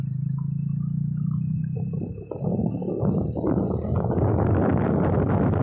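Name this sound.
car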